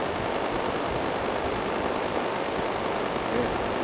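A steady, even hiss, with no distinct events.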